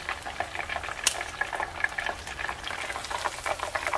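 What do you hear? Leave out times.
Battered chicken legs deep-frying in hot oil, a faint, steady sizzle and crackle of bubbling oil.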